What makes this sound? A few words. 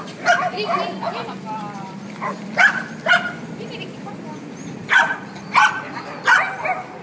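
dog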